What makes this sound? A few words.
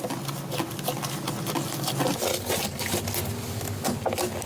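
slime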